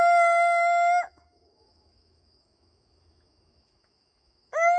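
A woman's voice imitating a chicken's alarm call for an aerial predator: two long, steady, high calls, the first at the start and the second beginning near the end, given to send the chickens to cover from a hawk. A faint steady insect buzz runs underneath.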